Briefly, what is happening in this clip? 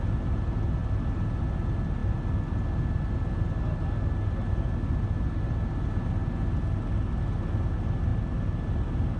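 Helicopter in flight heard from inside the cabin: the steady, loud drone of the engine and rotor, with a thin high whine held over it.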